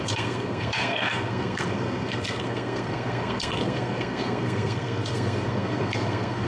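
Shell-on shrimp in sauce being pulled apart and peeled by hand close to the microphone: scattered small crackles and wet clicks, the loudest cluster about a second in. A low steady hum runs underneath.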